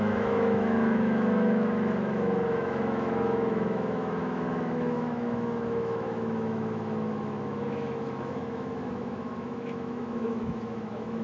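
ACA P-10 outdoor warning siren sounding one loud, steady pitched wail that slowly drops in pitch and volume as it winds down.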